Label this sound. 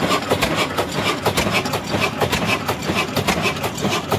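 diesel engine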